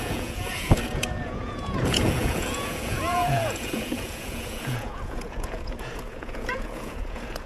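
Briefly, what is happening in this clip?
Wind rushing over an action-camera microphone with the rumble of knobby mountain-bike tyres on a dry dirt trail and the bike rattling over bumps during a fast descent.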